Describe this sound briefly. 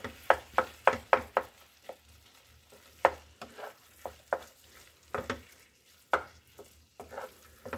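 Spatula scraping and knocking against a non-stick kadhai in irregular strokes, mixing raw chicken mince into peas and masala over a faint sizzle.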